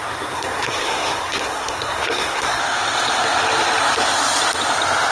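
Steady outdoor rushing noise that grows louder, with a few sharp light clicks scattered through it.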